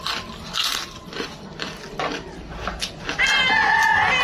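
Crisp crunching of a fried kerupuk cracker being bitten and chewed, a few sharp crunches. Near the end a cat gives one long meow of about a second and a half, louder than the chewing.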